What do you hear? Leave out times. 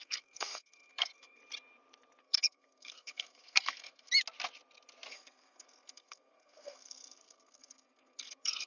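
Workshop handling noise: irregular clicks, clinks and scrapes of tools and metal parts as a small engine is fitted to a go-kart frame, over a faint steady high whine.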